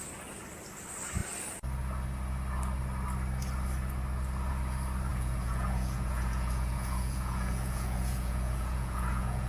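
Wind and water noise with a single click, then an abrupt cut about one and a half seconds in to an engine's steady low drone that runs on unchanged.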